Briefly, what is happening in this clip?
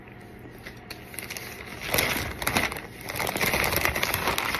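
Tissue paper wrapping crinkling and rustling as a package is unwrapped by hand.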